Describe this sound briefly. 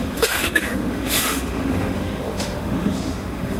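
Running noise of a Kintetsu 50000-series Shimakaze express heard from inside the front car: a steady low rumble of wheels and running gear under way.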